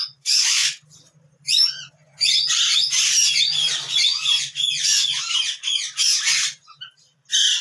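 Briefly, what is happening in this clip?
A pair of caged Alexandrine parakeets squawking: many short, harsh calls in quick succession, running into long stretches of nearly continuous calling.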